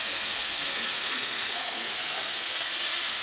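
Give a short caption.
Steady hiss of compressed air from a pneumatic robotic test machine.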